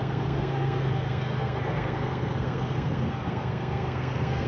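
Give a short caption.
Motorcycle engine running at riding speed with steady road and wind noise, heard from the ridden bike itself.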